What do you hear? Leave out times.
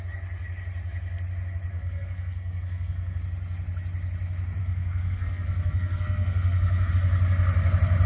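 Diesel locomotive approaching with a passenger train: a low engine rumble that grows steadily louder as it comes closer.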